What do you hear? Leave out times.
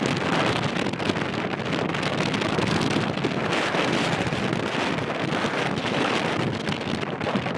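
Boeing 737-800's CFM56 jet engines running on the runway, with wind buffeting the microphone.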